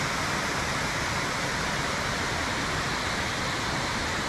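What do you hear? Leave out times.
Ravana Falls, water pouring down rock cascades into a pool: a steady, unbroken rush of falling water.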